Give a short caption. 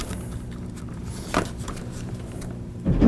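Hands working a Velcro cable tie around a bundle of PC power cables.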